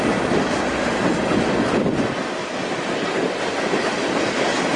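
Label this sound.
freight train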